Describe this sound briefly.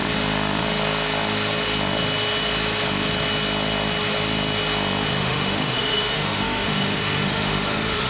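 Cordless drill boring into a fibreglass boat deck, with a cordless handheld vacuum running steadily beside the bit to suck up the shavings.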